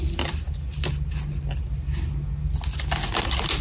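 Cardboard tag being torn and pulled off a small beaded Christmas wreath ornament, with scattered crinkling and rustling.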